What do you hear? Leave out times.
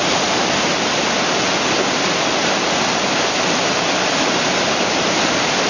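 Steady rush of white water pouring over a concrete weir.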